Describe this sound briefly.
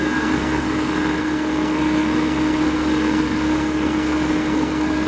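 The Yanmar 3TNV84T turbocharged three-cylinder diesel engine of a 2010 John Deere 7500 E-Cut mower running steadily at a constant speed.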